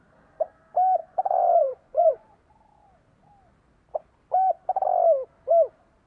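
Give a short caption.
Spotted dove cooing its territorial call, as a caged decoy.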